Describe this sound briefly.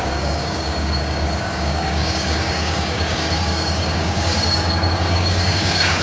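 Locomotives standing and idling.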